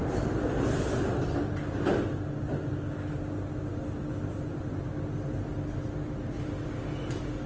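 Circle Line MRT train's sliding passenger doors closing, shutting with a thud about two seconds in. The carriage then hums steadily while it stands.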